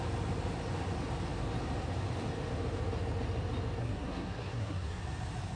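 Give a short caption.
Multi-section 4TE10S and 3TE10U diesel locomotives running past under power, their two-stroke diesel engines making a loud, steady drone.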